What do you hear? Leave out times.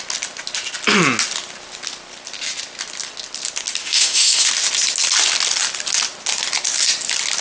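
Foil wrapper of a Magic.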